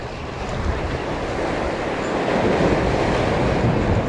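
Sea waves breaking and washing over shore rocks, swelling louder from about halfway through, with wind buffeting the microphone.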